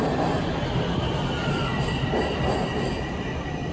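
Toronto Rocket subway train pulling into the station alongside the platform: a loud, steady rumble of wheels on rail as it slows. A faint high whine comes in about one and a half seconds in.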